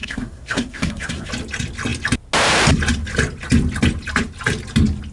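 Three short bursts of TV static, at the start, in the middle and near the end. Between them, eggnog is poured from a carton into a man's mouth, splashing and gurgling.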